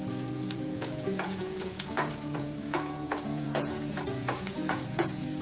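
Chopped onions and garlic frying in oil in a stainless-steel pan, a steady sizzle, while a spatula stirs them with frequent quick scrapes and taps against the pan.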